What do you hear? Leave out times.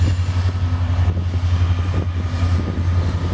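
Norfolk Southern freight train's diesel locomotives passing with a deep steady engine rumble.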